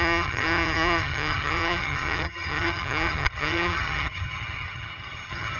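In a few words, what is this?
ATV engine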